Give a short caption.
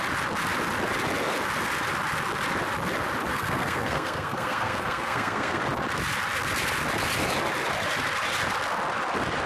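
Strong wind buffeting the microphone.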